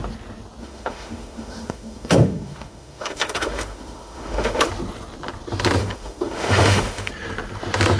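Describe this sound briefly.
Mercedes-Benz Unimog truck's diesel engine running steadily.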